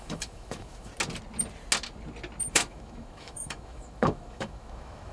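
A locked front storm door being tried: scattered sharp clicks and rattles of the door and its handle, with a denser rattle about two seconds in and one louder knock near the end.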